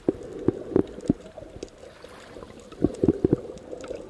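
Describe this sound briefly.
Muffled underwater sound heard through a camera's waterproof housing.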